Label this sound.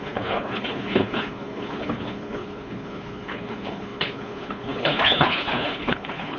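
cardboard box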